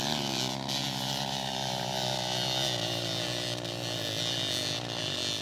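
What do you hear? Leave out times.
Dirt bike engines running and revving.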